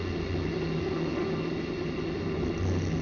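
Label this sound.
engine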